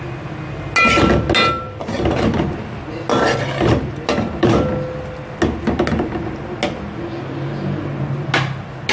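Metal spoon clinking and scraping against the inside of a metal cooking pot while chicken pieces are stirred in a little sauce: about ten irregular, ringing clinks.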